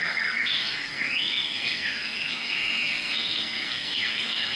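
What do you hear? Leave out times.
Many birds chirping and calling in overlapping bouts over a steady, high-pitched insect drone: a forest-style dawn chorus ambience.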